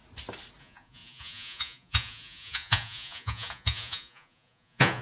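Wooden rolling pin rolling and knocking on a marble counter as bulgur kibbeh dough is flattened under a plastic sheet, with plastic crinkling. Several sharp knocks, the loudest about five seconds in.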